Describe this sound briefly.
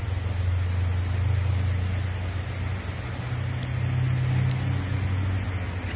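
A steady low mechanical rumble, like an engine running at a distance.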